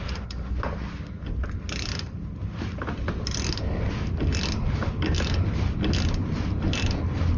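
Ratcheting combination spanner clicking in quick back-and-forth strokes, about two clicks a second. It is running a nut down onto a front stabilizer link's ball-joint stud while an Allen key keeps the stud from spinning.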